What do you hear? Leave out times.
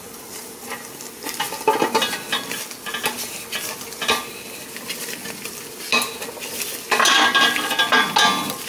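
Painted pressed-steel toy truck parts clinking, tapping and rattling against each other as they are handled and fitted together, in irregular clusters of light metallic clanks.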